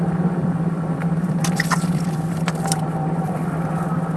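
Used engine oil from a Detroit Diesel Series 60 oil pan trickling in a thin, steady stream into a drain pan, over a steady low hum, with a few faint ticks.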